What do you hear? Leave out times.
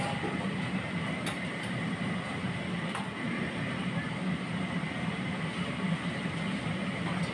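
Commercial wok range running: the steady roar of its gas burner, with oil bubbling and sizzling in the wok and a steady whine from the burner or hood.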